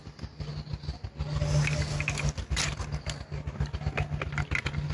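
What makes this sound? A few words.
engine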